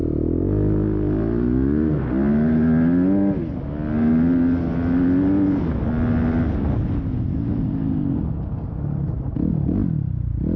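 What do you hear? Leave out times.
Yamaha YZ250F's 250 cc four-stroke single-cylinder dirt-bike engine under hard riding, its revs climbing and dropping back again and again as the gears are shifted.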